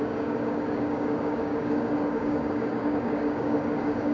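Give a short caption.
Monarch engine lathe running steadily at a slow spindle speed set for threading, its headstock gearing giving a steady whine.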